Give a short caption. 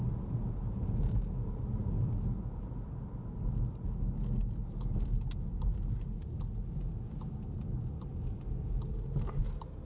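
Škoda Karoq 2.0 TDI four-cylinder diesel accelerating hard, heard from inside the cabin.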